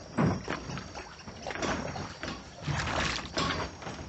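Water splashing and sloshing in short bursts as soaked cracked-corn grits are tipped into the water, with a sharp knock about half a second in.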